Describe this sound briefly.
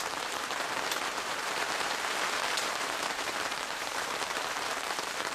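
Steady rain falling, with scattered sharper drop hits standing out now and then.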